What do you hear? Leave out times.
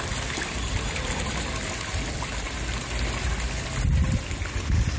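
Steady trickle of water running from a ditch into a fish pond.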